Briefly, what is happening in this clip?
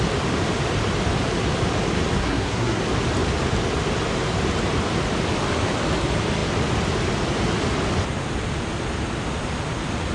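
Water pouring over a low mill-dam spillway, a steady rush.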